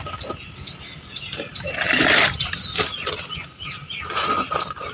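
Sheets of newspaper rustling and crinkling as hands smooth and fold them over a plastic basket, with a louder burst of crumpling about two seconds in.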